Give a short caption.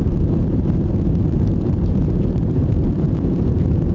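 Steady low roar inside an Airbus A320's cabin during the climb after takeoff: engine and airflow noise heard from a window seat, even and unbroken.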